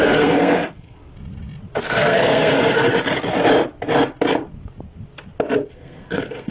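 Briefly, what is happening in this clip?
Big metal spoon scraping thick frost off the inside wall of a freezer: long drawn-out scrapes.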